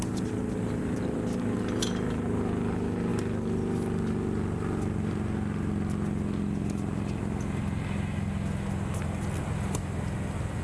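A loud, steady engine drone that has built up just before and holds without a break. A few faint sharp tennis-ball strikes sound over it.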